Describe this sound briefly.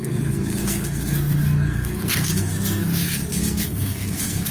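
Bengal kitten scampering on a cloth-covered table: scattered soft rustles and taps of its paws on the fabric, over a low steady room rumble.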